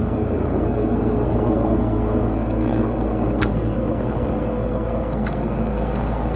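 Steady low background rumble, with two short sharp clicks about three and a half and five and a half seconds in.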